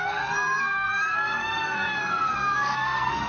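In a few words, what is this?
siren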